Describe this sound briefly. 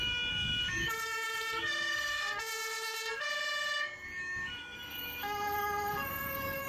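Several German fire engines sounding their two-tone sirens at the same time, overlapping tones stepping up and down at different pitches.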